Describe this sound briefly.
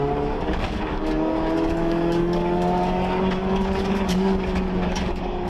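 Vauxhall Nova rally car's engine heard from inside the cabin, pulling hard at high, steady revs.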